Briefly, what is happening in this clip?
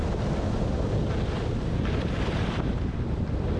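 Heavy wind rumble on the microphone during a fast ski and splitboard descent.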